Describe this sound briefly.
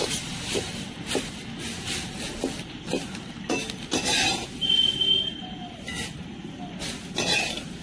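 A perforated aluminium skimmer scrapes and clinks against an aluminium kadai as dry-roasting neem leaves are stirred and scooped out, in sharp separate knocks.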